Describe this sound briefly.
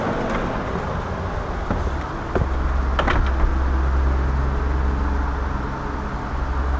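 A door being opened and shut.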